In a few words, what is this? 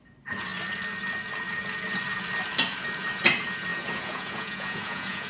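food processor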